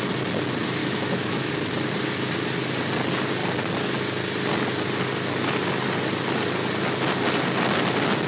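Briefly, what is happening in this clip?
Powerboat engines running at speed with a steady hum, water rushing along the hull.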